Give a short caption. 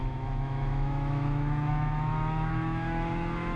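Caterham Seven's 2.3-litre Ford Duratec four-cylinder racing engine, heard from the driver's seat.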